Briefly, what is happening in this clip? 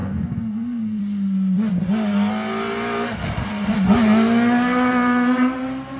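Rally car engines at full throttle on a tarmac stage, revs climbing hard through the gears. Each quick upshift drops the pitch with a sharp crack before it climbs again.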